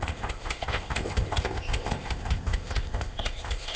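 Small electric motor and plastic gearbox of a toy tractor running under load, with a fast, regular clicking.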